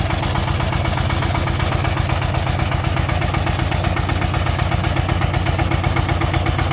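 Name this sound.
tiller engine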